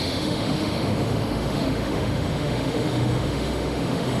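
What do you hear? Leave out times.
Khlong Saen Saep canal express boat's diesel engine running hard under way, with rushing water and wind.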